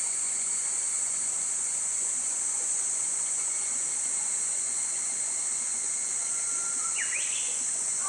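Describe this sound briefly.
Steady high-pitched insect chorus, with a few brief bird chirps and some faint low thumps.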